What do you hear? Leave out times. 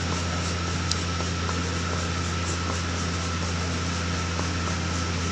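Steady hiss and low hum.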